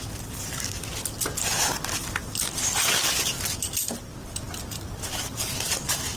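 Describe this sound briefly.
Fabric strip rustling in irregular bursts as it is wrapped tightly round a ring-shaped purse handle.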